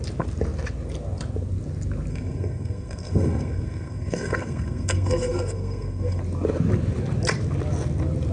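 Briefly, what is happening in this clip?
Close-up mouth sounds of a person eating ripe mango: wet biting and chewing of the soft flesh.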